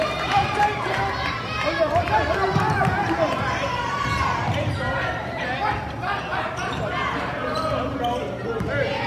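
Many voices chattering and calling out in a gym, with a basketball bouncing on the hardwood court.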